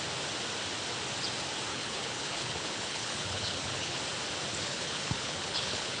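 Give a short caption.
Steady background hiss, with a few faint clicks and taps from the steering rack's metal parts being handled.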